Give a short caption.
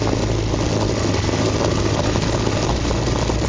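Off-road vehicle engine running steadily while driving along a dirt trail, heard from on board.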